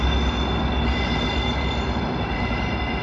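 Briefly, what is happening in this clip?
Class 43 HST power cars hauling a test train past and drawing away: a deep engine rumble with a steady high-pitched whine over it, slowly fading.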